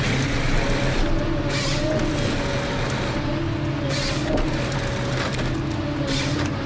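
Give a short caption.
Ponsse Scorpion King harvester with an H7 head at work.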